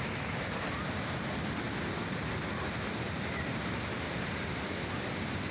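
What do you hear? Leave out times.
Fast whitewater river pouring over a concrete weir and rushing along a concrete channel: a loud, steady rush of water.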